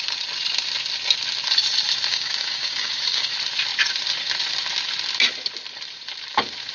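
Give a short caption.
Crumpet pieces and mozzarella sizzling steadily in a hot frying pan as two eggs are cracked and dropped in.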